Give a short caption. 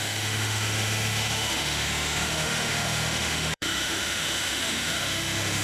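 Small motorbike engine running steadily while being ridden, heard from the rider's seat.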